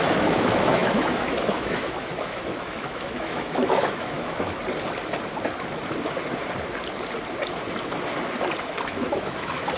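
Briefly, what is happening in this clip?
Seawater lapping and sloshing against rocks right beside the microphone, in uneven surges, with a few sharp slaps.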